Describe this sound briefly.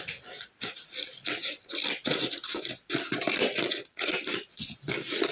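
Plastic courier packet being cut with scissors and torn open by hand, the plastic crinkling and rustling in irregular strokes.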